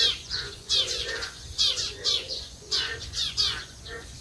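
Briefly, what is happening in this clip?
Chorus of Korean narrow-mouthed toads (boreal digging frogs) calling in wet vegetation: many overlapping calls.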